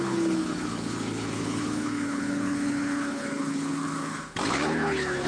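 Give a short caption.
Mazda Miata engine fitted with an Eaton M45 supercharger, running just after its first start on the supercharger: a steady idle with an insanely loud supercharger whine.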